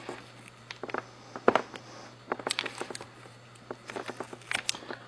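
Small, irregular clicks and taps as fingers push a laptop display's video cable connector into its socket on the back of a replacement LED panel and work it into place.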